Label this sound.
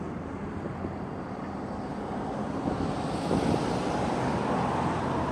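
traffic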